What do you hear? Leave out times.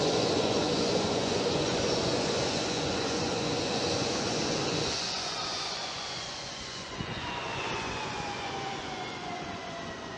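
F-35's Pratt & Whitney F135 jet engine idling.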